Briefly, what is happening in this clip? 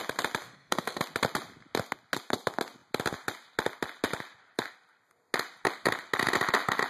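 Cutting Edge ladyfingers firecrackers going off in rapid strings of sharp pops.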